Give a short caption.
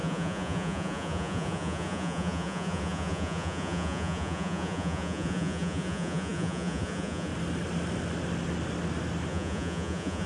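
Fast-flowing river water rushing, under the steady drone of a New Holland combine harvester's engine as the machine wades through the current.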